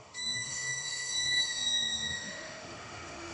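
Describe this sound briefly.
Two 3ES5K 'Ermak' electric locomotives heading a heavy double freight train.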